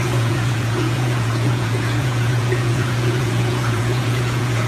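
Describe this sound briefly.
Quarantine aquarium's filtration running: a steady flow of circulating, splashing water over a constant low pump hum.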